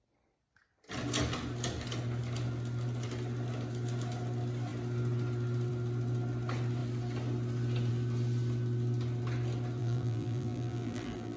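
A 1/2 HP ceiling-mounted garage door opener starts about half a second in and runs steadily, closing the sectional door. It gives a low motor hum with scattered light clicks from the trolley and door hardware.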